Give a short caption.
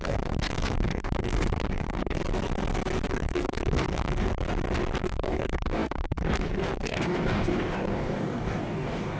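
Intamin steel roller coaster train running at speed, with heavy wind noise on the on-ride microphone and a clatter of sharp clicks from the ride.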